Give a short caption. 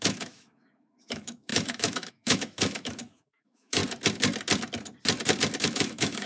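Typebar typewriter being typed on.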